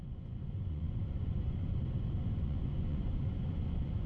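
Steady low rumble inside the cockpit of an Airbus A380 moving onto the runway: engine and rolling noise coming through the flight deck.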